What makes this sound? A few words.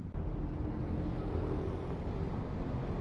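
motorcycle engine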